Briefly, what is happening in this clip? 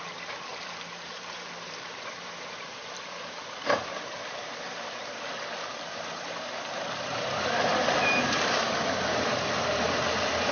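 Lobster boat engine running as the boat motors across a calm harbor.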